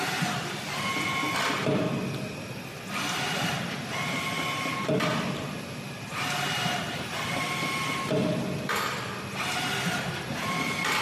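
Skiving machine cutting fins from an aluminium heat-sink block, working in a repeating cycle about every three seconds: a sharp knock as each stroke begins, then a steady machine whine.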